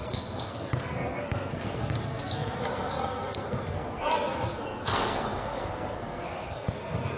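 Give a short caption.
Basketball practice in a gym: basketballs bouncing on a hardwood floor and voices echoing around the hall.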